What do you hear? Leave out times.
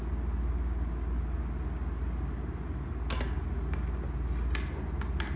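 Steady low hum.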